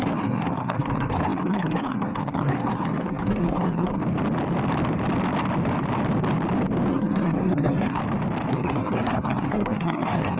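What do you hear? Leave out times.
Loud wind buffeting a mountain-bike camera's microphone at riding speed, mixed with continuous rattling and knocking as the bike runs over a rough dirt trail.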